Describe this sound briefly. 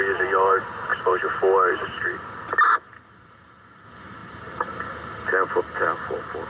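An emergency-services scanner radio relaying dispatch voice traffic, the voices thin and band-limited.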